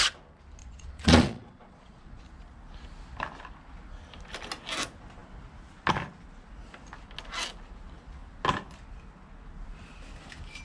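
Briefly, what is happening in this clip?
Metal hand tools and small parts clinking and knocking as they are picked up and set down on a workbench around a differential carrier.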